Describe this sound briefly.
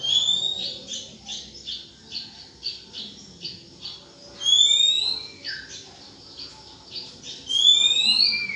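Red-whiskered bulbul nestlings begging while an oriental magpie-robin feeds them.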